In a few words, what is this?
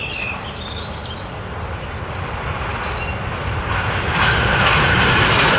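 vehicle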